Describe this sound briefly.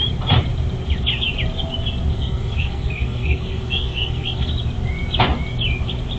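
Small birds chirping in many quick, short high notes throughout, over a steady low rumble.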